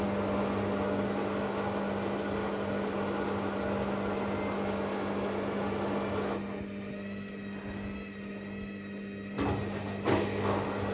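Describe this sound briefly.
Hisense front-loading washing machine on its spin cycle, the drum motor running with a steady hum and a higher whine.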